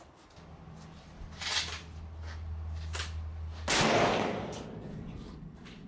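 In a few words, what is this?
rifle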